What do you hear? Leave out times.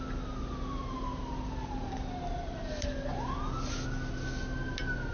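An emergency-vehicle siren wailing faintly.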